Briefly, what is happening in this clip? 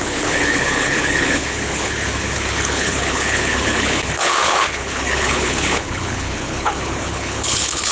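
A car tyre rolling slowly over objects and crushing them, in several short loud bursts over the low, steady running of the car's engine.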